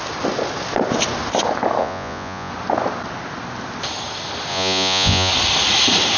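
Scattered firework pops and crackles, then, from about four seconds in, a ground fountain firework spraying sparks with a steady hiss, with a single thud partway through.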